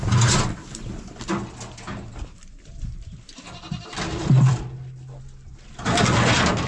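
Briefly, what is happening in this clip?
A penned flock of goats and sheep bleating: several separate calls.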